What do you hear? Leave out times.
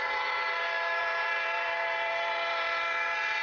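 EMD diesel locomotive's air horn sounding a series of long blasts, with one brief blast among them, as the train approaches.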